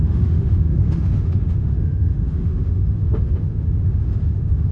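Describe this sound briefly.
Steady low rumble inside an airliner's cabin as it rolls along the ground after landing: engine and wheel noise droning.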